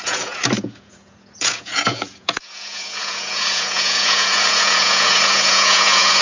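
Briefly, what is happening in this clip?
Scattered light taps and scrapes of a steel ruler, tape measure and pencil on a wooden board during marking out.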